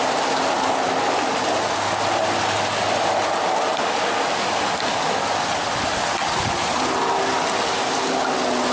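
Steady rain falling, an even patter throughout, with a few faint small ticks.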